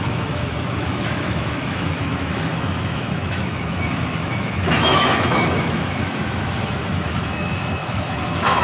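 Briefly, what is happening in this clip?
Steady low machinery rumble of a container crane at work as it lowers a shipping container onto a truck trailer.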